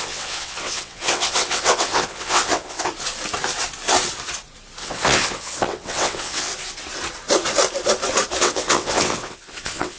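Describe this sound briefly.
Cardboard being handled at a work surface.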